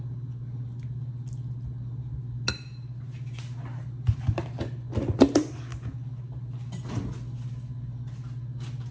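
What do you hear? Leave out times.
A steady low hum, like an appliance or fan running in the kitchen.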